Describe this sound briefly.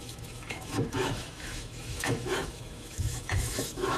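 Fingers rubbing coarse salt and black pepper into a large raw ribeye steak on a ceramic plate: irregular scratchy rubbing strokes, with a few sharper knocks.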